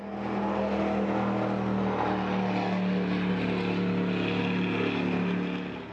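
An engine running steadily at an even, unchanging pitch, fading in just after the start.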